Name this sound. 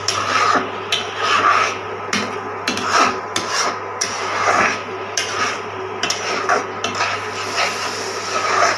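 stirring spoon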